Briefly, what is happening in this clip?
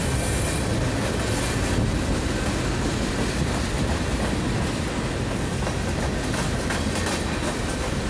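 A freight train of covered hopper cars rolling steadily past, its steel wheels rumbling on the rails.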